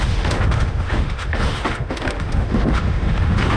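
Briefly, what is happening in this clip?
Mountain bike clattering and rattling over rocky mountain trail, with irregular knocks throughout and wind rumbling on the microphone.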